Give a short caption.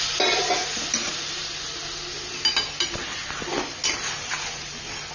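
Food sizzling in hot oil in an aluminium kadai, with a metal spatula scraping and clicking against the pan many times.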